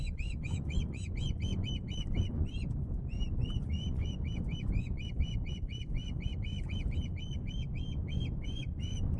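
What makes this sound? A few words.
osprey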